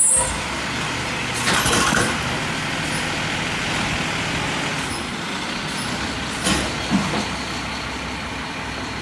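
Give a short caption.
Automated side-loader garbage truck's diesel engine running as it rolls slowly and comes to a stop.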